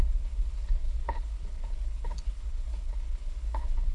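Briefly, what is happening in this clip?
Scattered light clicks and taps from handling a just-caught rock bass as it is unhooked by hand at the side of an aluminium boat, over a steady low rumble.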